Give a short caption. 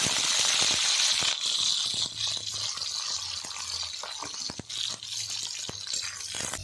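Garlic cloves sizzling in hot oil in a large black iron wok.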